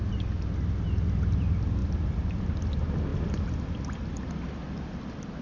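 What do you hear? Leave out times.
River water splashing and trickling at the bank's edge as a hand is swished and rinsed in the shallows, with small scattered drips.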